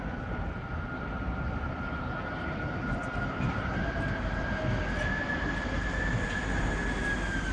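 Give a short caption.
Electric articulated tram pulling into the stop.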